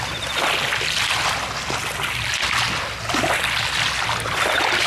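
Small waves lapping against a lake shore in irregular washes, with one short sharp click about halfway through.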